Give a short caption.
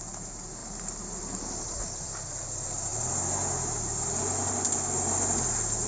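Nissan Terrano 4x4's engine working at low speed on a muddy off-road track, its revs rising and falling and growing louder as the vehicle comes up close. A steady high buzz of forest insects runs underneath.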